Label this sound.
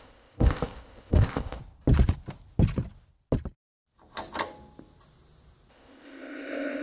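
thuds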